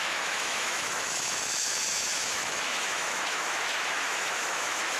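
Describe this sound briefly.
Zip-line trolley pulleys whirring along a steel cable, with wind rushing over the microphone.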